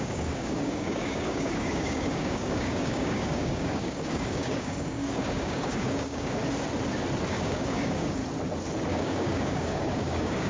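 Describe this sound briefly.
Freight locomotive's air horn sounding three blasts.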